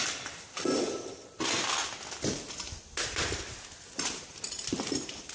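Footsteps walking at an even pace over a debris-strewn floor, about seven steps, each with a gritty crunch underfoot.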